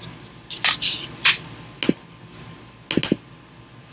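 Computer mouse clicks: a single sharp click about two seconds in and a quick double click about three seconds in, with softer scuffing sounds about a second in.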